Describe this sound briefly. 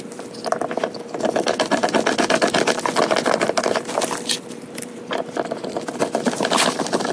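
Small screws being driven by hand with a screwdriver through a steel cabinet hinge into a wooden door: faint, rapid ticking and creaking in bursts, with two short lulls as the grip is reset.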